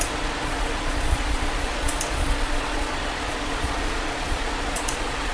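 Computer mouse clicking: a few faint pairs of quick clicks spread through, over a low steady hum.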